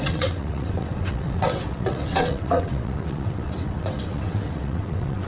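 A wok of fish curry cooking under a heap of raw spinach leaves, giving off a few small irregular pops and ticks over a steady low hum.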